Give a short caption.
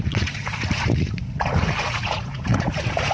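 Hands digging through wet mud among grass clumps, a continuous run of irregular wet squelching and scraping noises.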